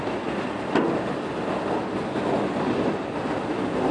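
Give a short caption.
Telehandler's diesel engine running under load as its hydraulic boom lifts, with the engine note swelling up and down.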